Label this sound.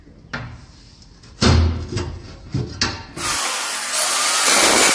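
power tool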